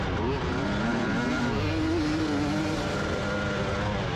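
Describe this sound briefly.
Two-stroke engine of a Husqvarna TE300 dirt bike, revving up and down over and over as it is ridden hard on a rough trail.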